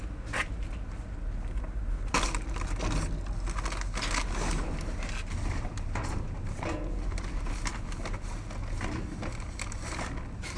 Sollefteå, Sverige - Recycling paper and plastics
On the World Listening Day of 2012 - 18th july 2012. From a soundwalk in Sollefteå, Sweden. Recycling paper and plastics, a short discussion on recycling takes place around the containers. Recorded at the car parking place, recycling area of Coop Konsum shop in Sollefteå. WLD